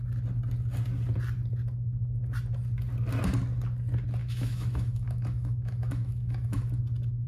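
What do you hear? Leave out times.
Hands fitting the front hub and wheel onto a Tamiya CC01 RC car.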